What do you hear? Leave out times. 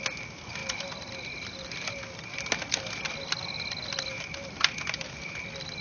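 Wood fire crackling with irregular sharp pops. Under it runs rhythmic chirping.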